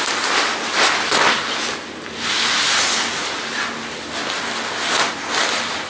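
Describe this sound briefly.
Nylon-shelled down jacket and down pants being handled and shaken out, rustling in repeated bursts.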